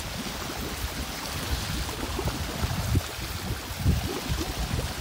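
Borewell water running out of a pipe outlet into a farm pond: a steady trickling pour, with irregular low rumbles over it.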